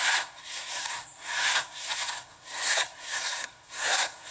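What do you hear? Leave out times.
Bow saw cutting through a wooden log.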